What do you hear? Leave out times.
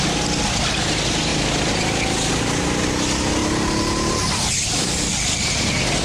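Rental go-kart's 9 hp single-cylinder engine under throttle.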